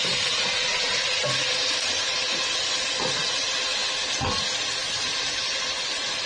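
Mutton pieces sizzling steadily in hot oil in a stainless steel pot while being stirred with a wooden spatula. A few short knocks of the spatula come about one and a half, three and four and a half seconds in, the last the loudest.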